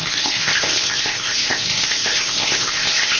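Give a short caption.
Cumin and mustard seeds sizzling in hot oil in a metal kadai during tempering.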